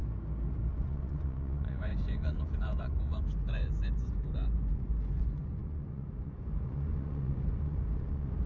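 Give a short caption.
Car running along a paved road, heard from inside the cabin: a steady low engine and tyre drone.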